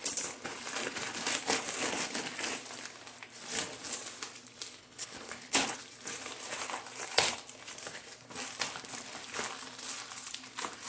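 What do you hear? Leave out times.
Packaging being unwrapped by hand: irregular crinkling and rustling.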